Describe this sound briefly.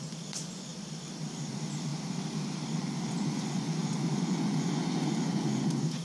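Breath rushing through a long fire-blowing tube into campfire coals.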